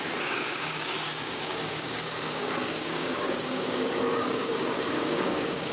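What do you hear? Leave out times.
Vacuum brake bleeder running with a steady high hiss as it sucks brake fluid out through the open bleed valve of a front brake caliper.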